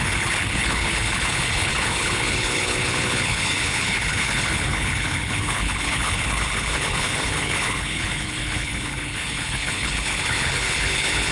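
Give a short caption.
Suzuki SV650's V-twin engine running hard at speed, its note rising under acceleration and dropping back again and again through the corners. A heavy rumble of wind on the microphone runs under it.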